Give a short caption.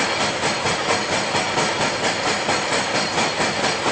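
Vertical milling machine face-milling a metal workpiece.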